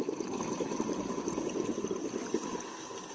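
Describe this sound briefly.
Scuba diver breathing through a regulator underwater.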